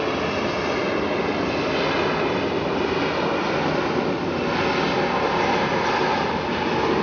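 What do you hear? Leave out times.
Gulfstream G650 jet engines running at high power.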